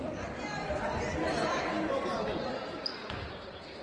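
Basketball bouncing on a wooden sports-hall floor during play, with indistinct voices of players and onlookers echoing in the hall and a single sharp knock about three seconds in.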